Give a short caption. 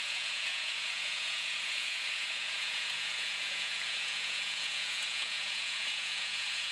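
Four-head flat-bottle filling machine line running: a steady hiss over a faint low hum, with a couple of small clicks late on.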